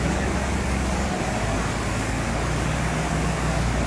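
Steady rush of fast, shallow water pouring over a rocky bed.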